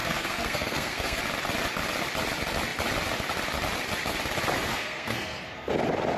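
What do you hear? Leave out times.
A long string of firecrackers going off in a rapid, continuous crackle of bangs.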